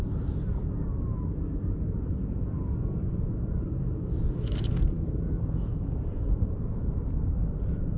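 Steady low rumble, with one brief sharp swish about four and a half seconds in.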